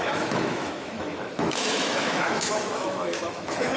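Table football play: a few sharp knocks of the ball and rods, the loudest about one and a half seconds in.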